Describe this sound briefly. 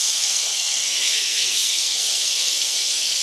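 Children hissing together in one long, steady breath, as a group breathing warm-up.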